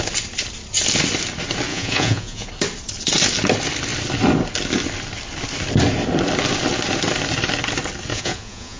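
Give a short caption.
Hands crushing and crumbling dry, brittle chunks and powder: an irregular, dense crunching and crackling over a fine gritty hiss, with louder snaps now and then.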